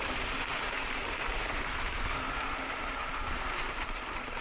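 Mountain bike rolling along a dirt forest trail: steady crackle of the tyres, with wind rumble on the action-camera microphone.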